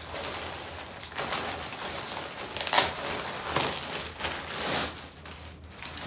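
Clear plastic bag crinkling as it is pulled open and a folded T-shirt is drawn out of it, in uneven bursts with the loudest crackle about two and a half seconds in.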